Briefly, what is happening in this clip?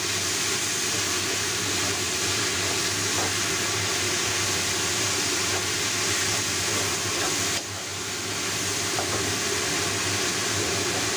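Sliced shiitake mushrooms, shallots and garlic sizzling in hot oil in a stainless wok: a steady frying hiss, stirred with a wooden spatula.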